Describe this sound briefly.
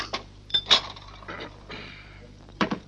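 Glassware and a spoon clinking at a counter while a drink is stirred in a glass.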